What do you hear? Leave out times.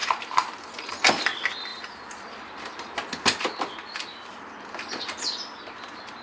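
Old heated-grip wiring loom and controller being pulled out from around a motorcycle's headstock: irregular clicks, knocks and rustles as the cables and plastic connectors catch and scrape against the bars and fairing.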